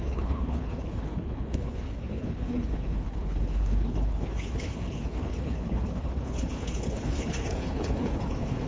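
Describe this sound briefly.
A steady low rumble.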